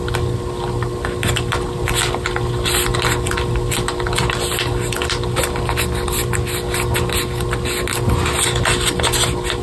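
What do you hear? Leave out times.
A sheet of origami paper being folded by hand. It gives faint crinkling and scraping as fingers press and run along the creases, in scattered clusters of small crackles and clicks.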